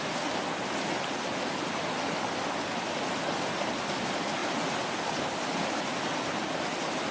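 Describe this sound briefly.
Whitewater rapid rushing loudly and steadily, an unbroken roar of churning, foaming river water.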